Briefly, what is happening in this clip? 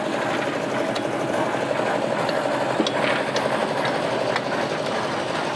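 A small engine running steadily at an even pace, with a few short clicks and scrapes over it.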